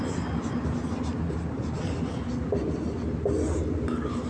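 Whiteboard marker scratching across a whiteboard as words are handwritten, with two short clicks about three-quarters of a second apart past the middle.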